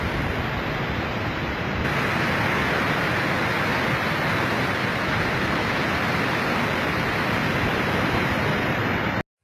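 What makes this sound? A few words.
rushing water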